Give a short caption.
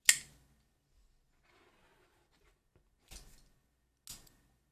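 A cardboard shipping box being cut and torn open.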